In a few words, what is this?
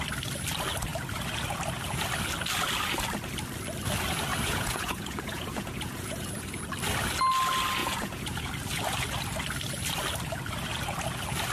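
stream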